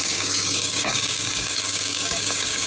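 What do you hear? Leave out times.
Chopped garlic sizzling in hot oil in a pot, stirred with a wooden spatula that knocks against the pot a few times.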